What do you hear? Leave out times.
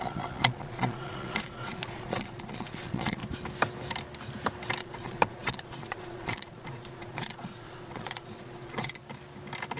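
Irregular clicks and knocks of hands and tools working on a truck's brake pedal assembly and brake light switch under the dashboard, over a steady low hum.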